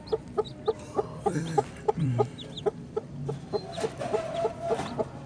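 Broody hen clucking softly in a quick even run, about five clucks a second, with newly hatched chicks peeping in high falling notes. About four seconds in the hen gives a longer, harsher call.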